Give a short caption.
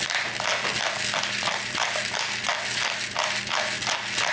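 Hand-twisted pepper mill grinding black pepper, a run of short gritty crunching clicks.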